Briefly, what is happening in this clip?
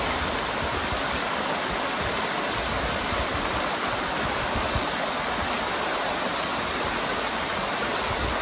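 A rocky mountain river rushing over boulders and through small rapids, a steady even rush of water. A few brief low thumps break through.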